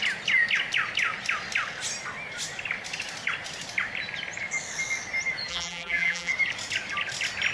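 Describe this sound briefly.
Songbirds singing.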